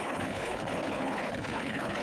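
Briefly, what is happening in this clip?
Airbus AS350 helicopter hovering low and close: steady, loud rotor and turbine noise, with a thin high whine over it.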